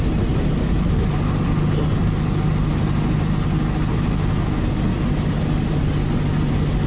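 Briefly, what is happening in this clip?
PAZ-32054 bus engine running under way, with road noise, heard from inside the passenger cabin. The engine note is steady.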